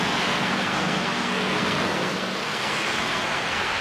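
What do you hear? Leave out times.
Steady hiss of distant road traffic, even throughout with no distinct events.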